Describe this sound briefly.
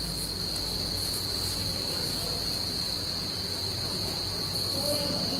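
Crickets chirping in a steady, unbroken high trill.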